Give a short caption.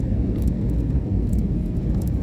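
Steady low rumble of cabin noise inside an Airbus A320 airliner on its descent, from the jet engines and the airflow over the fuselage, with a few faint light clicks.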